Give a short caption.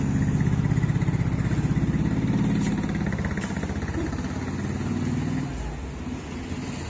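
Engine of a passing road vehicle.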